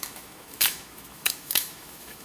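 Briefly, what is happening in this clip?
Cooked lobster shell being cracked and pulled apart by hand: a string of sharp cracks and snaps.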